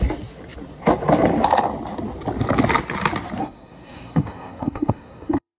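Plastic Mighty Fleet Titans toy garbage truck being handled against a toy garbage can: a run of irregular plastic clicks, scrapes and clatters, loudest a little over half a second in. The sound cuts off suddenly near the end.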